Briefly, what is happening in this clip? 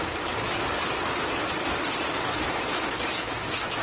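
Hand-milking a goat.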